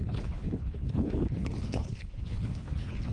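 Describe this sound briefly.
Heavy, steady wind buffeting the microphone, with irregular rustles and splashes from a wet trammel net being hauled by hand over the side of an open boat.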